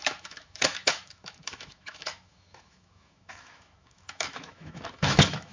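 Scissors snipping the ties that hold a figure under a plastic toy playset's base, a string of sharp clicks, then louder plastic knocks and rattles near the end as the hollow plastic playset is handled and turned over.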